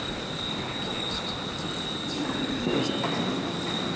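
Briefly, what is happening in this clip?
Insects trilling in a steady, unbroken high-pitched tone.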